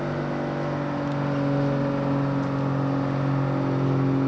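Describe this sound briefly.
Old Diamond T truck's engine pulling a semi-trailer away from a standstill. Its pitch climbs and drops back several times as it works up through the gears.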